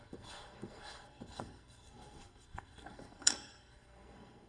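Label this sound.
metal parts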